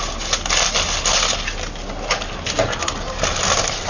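Irregular crinkling and rustling of a thin sheet being cut across and handled, in clusters in the first second and a half and again near the end.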